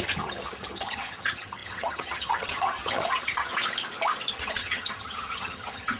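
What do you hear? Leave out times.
Water dripping and trickling into standing floodwater on a basement floor: irregular drips and small splashes.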